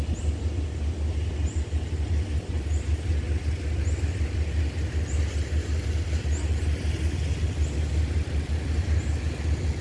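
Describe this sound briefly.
Diesel passenger train standing at a station with its engines idling: a steady low rumble.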